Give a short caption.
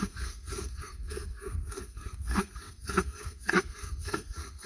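Bow drill in use.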